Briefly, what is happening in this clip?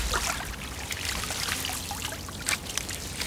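Water trickling and dripping off a whitebait scoop net as it is drawn out of the river, with scattered small drops splashing.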